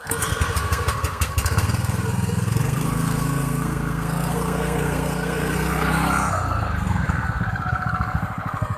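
Brand-new Honda WL30XN 3-inch water pump's GP single-cylinder four-stroke engine pull-started, catching at once and running fast and steady. About six and a half seconds in the engine speed drops to a slower, uneven idle with separate firing beats.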